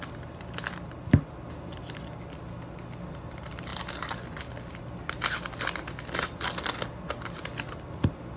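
Trading-card pack wrapper crinkling and tearing as a 2018 Topps Heritage pack is peeled open by hand, in several short spells, with a sharp click about a second in and another near the end.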